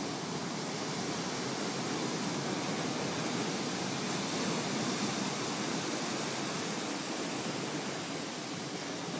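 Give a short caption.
Ocean surf breaking and washing up over sand and around rocks.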